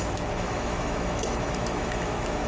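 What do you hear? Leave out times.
A few sharp metal clicks and ticks as pliers work on a small-engine carburetor.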